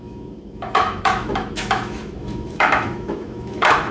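Dishes and utensils clattering in a kitchen sink: a handful of short knocks and clinks, irregularly spaced, with the loudest near the end.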